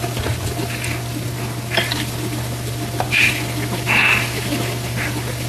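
Tomatoes and a ceramic bowl of cherry tomatoes being handled and set down on a wooden cutting board: a few light taps, then a brief rustle about four seconds in, over a steady low hum.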